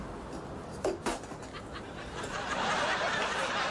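Studio audience laughter swelling from about two and a half seconds in, over a low background hum.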